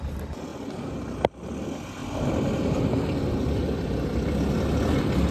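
Force Gurkha off-roader's diesel engine running, growing louder from about two seconds in as it climbs out of a deep off-road dip. A single sharp click about one and a half seconds in.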